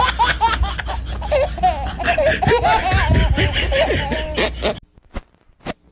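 Hearty laughter in quick repeated bursts, breaking off abruptly about five seconds in.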